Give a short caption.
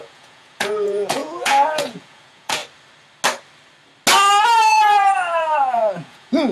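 A person's voice making short wordless sounds.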